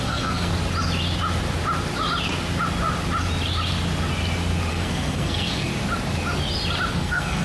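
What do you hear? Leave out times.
Several wild birds calling and singing at once.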